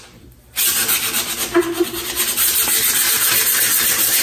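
Sandpaper rubbed back and forth along a torch-charred wooden hammer handle in quick, even strokes, knocking the burnt wood and fuzz off. The strokes stop for a moment just after the start, then run on.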